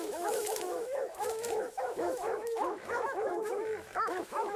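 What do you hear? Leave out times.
Hog-hunting hounds barking and baying without a break, many calls overlapping, as they hold a wild hog at bay.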